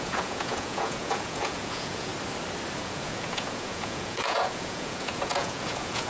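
Light clicks and taps of a small Phillips screwdriver and tiny screws against a MacBook Pro's aluminium bottom case as the case screws are put back in, with a louder cluster of clicks about four and a half seconds in.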